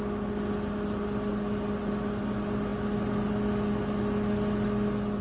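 Panasonic Genius microwave oven running mid-cycle: a steady, unbroken hum.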